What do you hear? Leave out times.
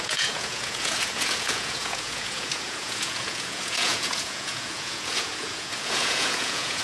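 Large palm fronds rustling and crackling as they are handled and laid on a thatched roof, with a handful of sharp knocks and cracks scattered through, over a steady outdoor hiss.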